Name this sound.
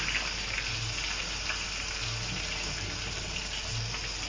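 frying oil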